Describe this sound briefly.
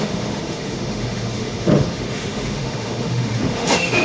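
Interior of a Scania K320IA city bus under way: steady engine and road rumble.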